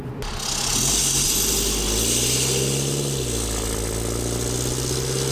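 Tuned Chevrolet Colorado 2.8-litre Duramax four-cylinder turbo-diesel with an aftermarket downpipe and exhaust, driving on light throttle: the exhaust note climbs about two seconds in, holds, then eases back to a steady cruise. Heard from outside the truck, with wind and road noise.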